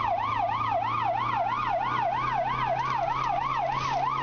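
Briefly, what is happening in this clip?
Ambulance siren heard from inside the vehicle's cab, switching several times between a rapid up-and-down yelp and a slower rising-and-falling wail, over the low drone of the engine.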